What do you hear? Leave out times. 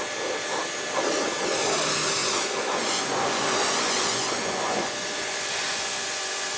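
Pressure washer running and spraying water over a car body to rinse the soap off: a steady hiss over a constant motor whine.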